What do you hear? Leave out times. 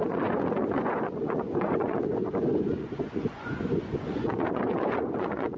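Wind buffeting the microphone on the open deck of a moving cruise ship.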